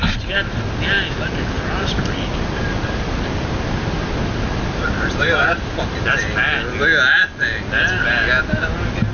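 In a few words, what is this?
handling noise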